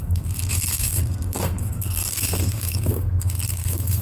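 Hands rustling and crinkling through mixed jewelry while picking up a bangle, with a few sharp clicks, the loudest about one and a half seconds in.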